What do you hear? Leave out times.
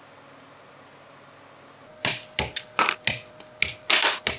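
Side-cutter nippers snipping plastic model-kit parts off their sprues.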